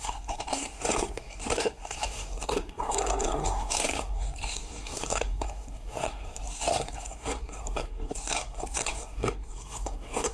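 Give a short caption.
Crushed ice being bitten and chewed close up, a long run of sharp, uneven crunches.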